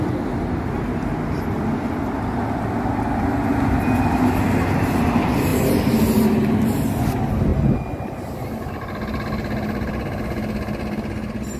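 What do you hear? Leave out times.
BKM-321 trolleybuses and street traffic passing.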